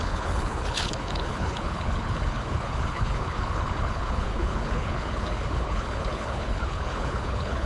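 Shallow stony stream flowing, a steady rush of running water, with a sharp click about half a second in.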